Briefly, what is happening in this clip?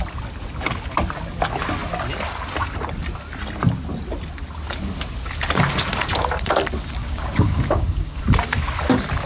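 Low steady rumble aboard a small fishing boat at sea, with scattered clicks and knocks as fishing tackle and a freshly caught fish are handled.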